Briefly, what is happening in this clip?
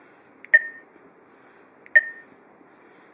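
A NAVITIME car navigation unit's touchscreen gives a short, high beep to confirm each key press as kana characters are typed into its search box.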